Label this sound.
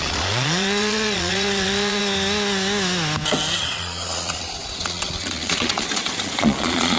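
chainsaw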